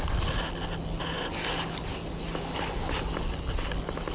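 Wind rumble and a steady low hum, with scattered light knocks and clicks from handling on a boat, bunched about halfway through.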